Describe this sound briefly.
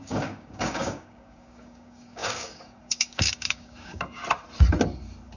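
Hands handling a thin wire and small plastic T-tap connectors: a few short rustling swishes.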